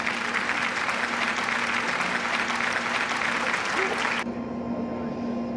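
A dense crackling hiss, like applause, that cuts off suddenly about four and a half seconds in, over a steady low hum.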